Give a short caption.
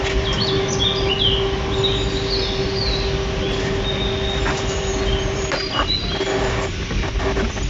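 Hot frying oil bubbling lightly in a pan under a steady low hum, with birds chirping on and off in the background.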